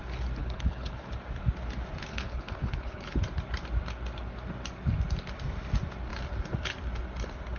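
Pokémon trading cards being handled and flipped through by hand, with faint, irregular clicks and rustles of card sliding on card.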